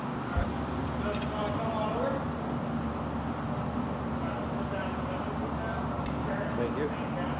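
Steady roar of glassblowing studio furnaces and ventilation, with one sharp click near the end.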